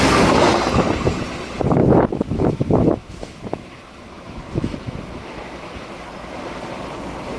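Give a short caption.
KAI diesel locomotive hauling a passenger train passing close by.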